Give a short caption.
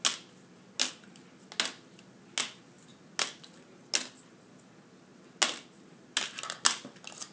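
Wax crayons being set down one at a time onto paper plates, making light sharp clicks.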